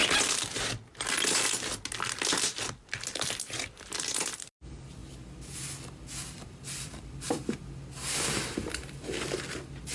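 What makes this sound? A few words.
slime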